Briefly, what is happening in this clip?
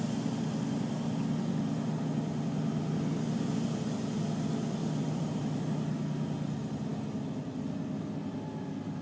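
Inside a moving Wright Eclipse Urban-bodied Volvo single-deck bus: the diesel engine and cooling fan run with steady road noise. The engine note rises and falls with speed a couple of times, and a few light rattles sound from the cabin.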